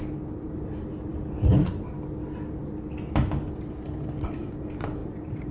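Handling noise from an AKM-pattern rifle and a bulky NSP-3 night vision scope on its side rail: one heavy thump about two seconds in, then a sharper click and a few faint knocks, over a steady low hum.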